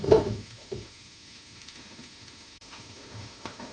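Sliced potatoes sizzling steadily as they fry in a pan, with a short sharp clatter near the start.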